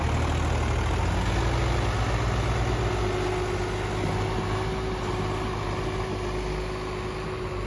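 Tractor diesel engine running under load as it pulls a fully loaded sugarcane trolley past, a steady low rumble that fades slightly toward the end. A steady whine comes in about one and a half seconds in.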